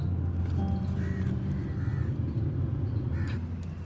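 A few short animal calls, spaced about a second apart, over a steady low hum.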